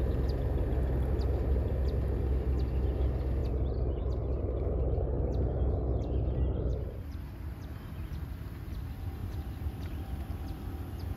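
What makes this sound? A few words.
sprayer pump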